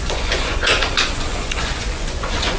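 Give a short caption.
A metal awl picking and prying at the old canvas and trim along a wooden canoe hull: scattered, irregular small clicks and short scrapes.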